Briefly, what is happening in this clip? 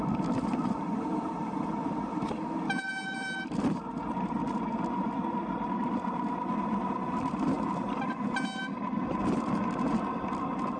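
Steady rush of traffic and tyres on a wet road.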